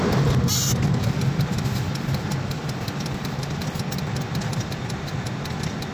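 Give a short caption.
Car cabin noise while driving: a steady low engine and road rumble.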